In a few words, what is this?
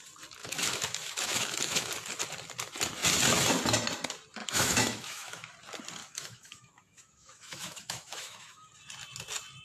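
paper wrapping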